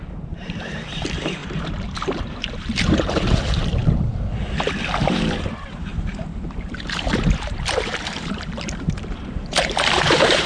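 Hooked fish splashing and thrashing at the water's surface beside a kayak, with water slapping against the hull and wind rumbling on the microphone. The splashing comes in irregular bursts and is loudest about nine and a half seconds in, as the fish thrashes close to the boat.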